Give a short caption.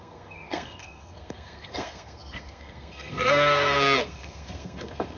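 Zwartbles sheep bleating: two long, quavering bleats.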